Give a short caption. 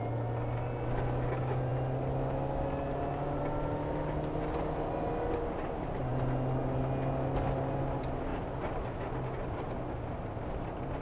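Mini Cooper S engine pulling under load, its revs climbing and dropping back several times with gear changes, over steady road and tyre noise.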